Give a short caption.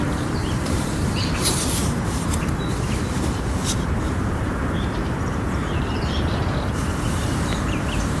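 Birds chirping faintly over a steady low background noise, with a few brief rustles of a sleeping bag as someone stirs in it.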